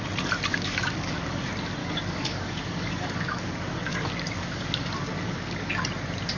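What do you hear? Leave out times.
Water splashing and dripping in an aluminium basin as a large slab of raw pork is washed and rubbed by hand.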